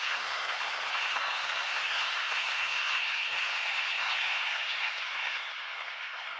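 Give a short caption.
Antonov An-124's four turbofan engines passing low overhead on landing approach.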